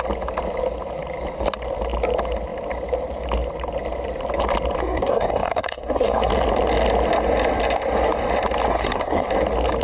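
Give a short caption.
Single-speed 29er mountain bike riding a dirt singletrack: steady rolling rumble from the tyres on the trail, with many small rattles and clicks over bumps.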